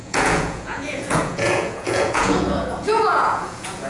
Via S. Serafino da Montegranaro, Ascoli Piceno AP, Italia - Indiana Tones -CECI 3A
Soundscape Project, Indiana Tones, Rhythm by short clips from field recordings. Edirol R-09HR